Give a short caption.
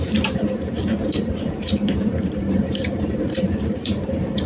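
Close-up eating noises: scattered wet clicks and smacks of people chewing a rice-and-curry meal eaten by hand.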